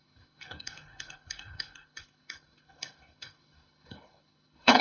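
A run of about a dozen faint, light clicks at an uneven pace, then a short, much louder sharp noise just before the end.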